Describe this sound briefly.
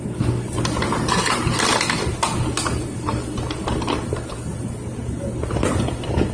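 Powdered starch being poured from a box into a skillet: a run of light, irregular clicks and crackles from the box and the falling powder.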